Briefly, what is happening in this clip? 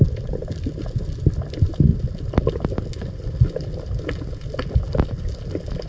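Underwater sound heard through a submerged camera.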